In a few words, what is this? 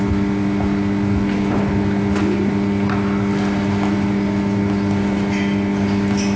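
electrical hum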